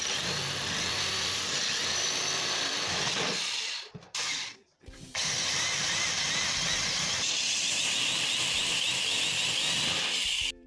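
Electric drill running in long stretches, stopping briefly about four seconds in, then starting again. Its sound turns brighter and higher about two-thirds of the way through before it cuts off near the end.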